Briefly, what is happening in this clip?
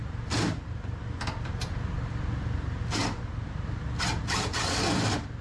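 Metal clicks, clinks and short rattling scrapes of a wrench on bolts and the window regulator inside a pickup's door shell.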